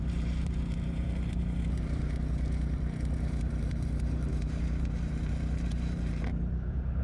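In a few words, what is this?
welding arc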